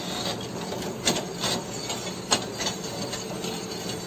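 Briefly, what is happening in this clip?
Steel ladle clinking and scraping against a stainless steel pot while stirring boiling syrup: irregular clinks throughout, over a steady low hum.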